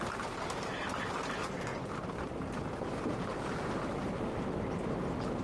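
Heavy rain pouring down, a steady hiss with scattered drop ticks, over floodwater running across a gravel-strewn street.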